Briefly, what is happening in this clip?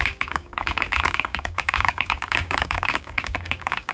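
Fast, continuous typing on an EPOMAKER TH40 40% gasket-mount mechanical keyboard fitted with Wisteria switches: a rapid stream of soft keystroke clacks.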